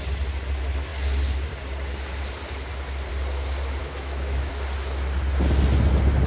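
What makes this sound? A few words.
motorboat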